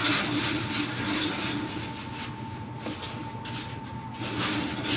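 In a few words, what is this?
plastic bag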